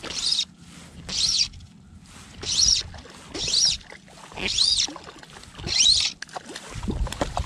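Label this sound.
fly line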